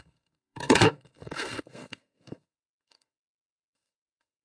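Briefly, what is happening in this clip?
Parcel wrapping being torn and crinkled by hand while the package is opened: a run of rips and rustles.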